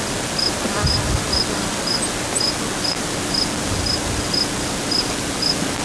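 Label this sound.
cricket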